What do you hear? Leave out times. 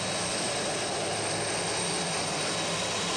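Boeing 767's twin turbofan jet engines running at taxi power as the airliner rolls past.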